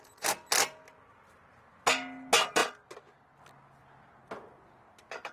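Metal knocks and clanks from a sheet-metal AC disconnect box being loosened on its masonry screws and shifted level against the brick wall. A louder ringing clang comes about two seconds in, with a few lighter clicks near the end.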